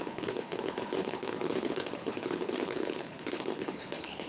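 Fireworks crackling: a dense run of rapid overlapping pops and snaps that eases a little about three seconds in.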